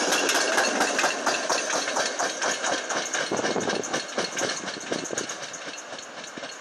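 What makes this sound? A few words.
steam train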